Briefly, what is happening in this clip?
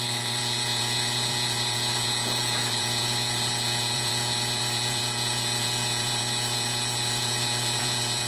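Ikea induction cooktop element running with a loud high whine over a steady hum and several fixed tones, noise the owner blames on interference from a Mitsubishi heat pump.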